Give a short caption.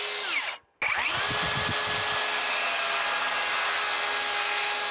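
Cordless circular saw cutting through the top of a wooden 4x4 post: a steady motor whine under the rasp of the blade in the wood.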